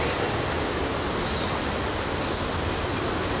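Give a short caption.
A steady rushing noise.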